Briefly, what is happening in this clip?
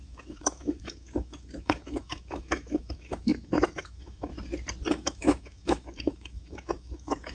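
A person chewing food close to the microphone, with wet chewing and irregular crisp crunches and clicks.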